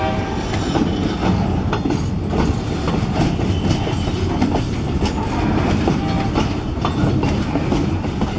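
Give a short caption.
Freight cars loaded with logs rolling past on the rails: a steady heavy rumble with wheels clattering over rail joints.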